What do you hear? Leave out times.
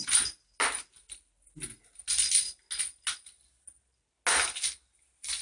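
A small bell jingling in short, irregular shakes as a cat bats at a dangled toy mouse.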